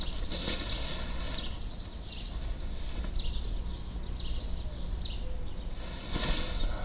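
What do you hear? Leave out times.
Short chirps, likely songbirds, over a steady low hum, with a few bursts of hiss.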